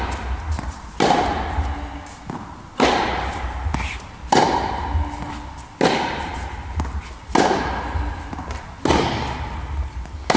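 Tennis ball struck back and forth with rackets in a long rally, one sharp hit about every one and a half seconds. Each hit echoes on in a large indoor tennis hall.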